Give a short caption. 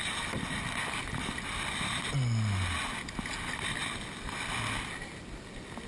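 Kayak paddling: a double-bladed paddle dipping and pulling through calm water.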